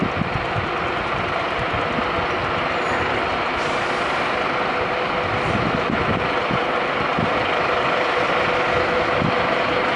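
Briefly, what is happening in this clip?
Diesel engines of parked fire engines running steadily.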